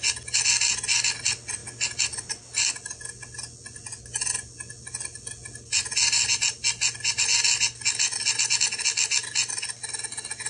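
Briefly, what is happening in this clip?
Recorded seek chatter of a Miniscribe 8425S hard disk, played back by an Adafruit Audio FX Mini sound board through a small Adafruit 3885 speaker. It is rapid, irregular clicking and ticking that comes in busier and quieter stretches, over a faint steady hum. This is an imitation of the classic hard-disk activity sounds of a 68K Macintosh booting.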